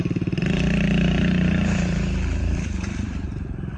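Kawasaki KLX 110 pit bike's small single-cylinder four-stroke engine revving under way: the revs rise about half a second in, then drop off and the engine fades.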